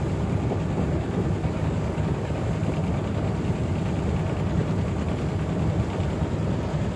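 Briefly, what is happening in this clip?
A sailboat's auxiliary engine running steadily while the boat is under way, a continuous low drone heard from the cockpit.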